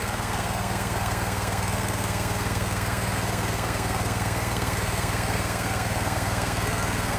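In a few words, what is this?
tractor engine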